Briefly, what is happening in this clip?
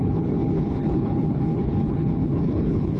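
Cabin noise of a Boeing 737-400 taxiing, its CFM56 turbofan engines running at low taxi power: a loud, steady rumble with a faint steady whine that fades in and out.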